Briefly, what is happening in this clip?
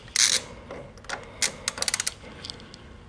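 Handling of metal hand tools: scattered clicks and a clink.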